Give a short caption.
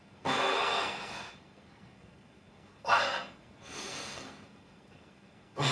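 A young man breathing hard through a set of dumbbell shoulder presses.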